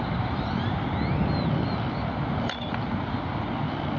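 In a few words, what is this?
bat hitting ball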